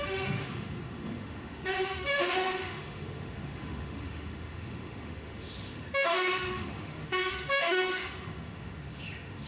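Vehicle horns honking in short toots, about five in all, several coming in quick pairs, over steady background noise. A bird chirps briefly near the middle and again near the end.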